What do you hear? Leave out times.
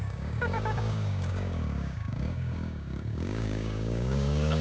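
Motorcycle engine running, its revs rising and falling unevenly.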